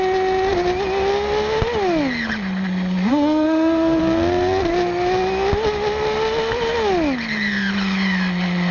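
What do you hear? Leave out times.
Small nitro glow engine of a two-speed HPI RS4 3 RC car, heard from right beside the engine, revving up as the car accelerates and falling away as it slows, over and over, its pitch climbing steadily through each run.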